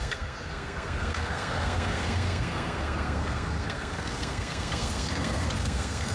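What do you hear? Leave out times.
Wind rumbling on the microphone of a moving bicycle, with road and traffic noise.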